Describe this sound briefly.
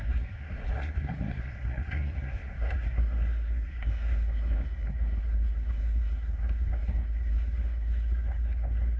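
Vehicle driving on a snow-covered road in a blizzard: a loud, steady low rumble with frequent small knocks and rattles.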